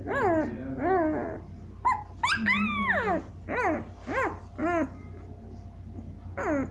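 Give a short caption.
Week-old Siberian Husky puppies crying: a string of short, high squeaky cries, most falling in pitch.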